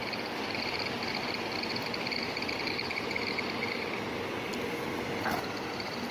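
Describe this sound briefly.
Steady mechanical noise of ball mills running.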